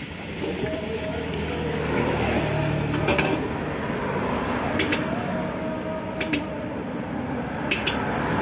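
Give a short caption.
Egg frying in hot oil in a steel wok.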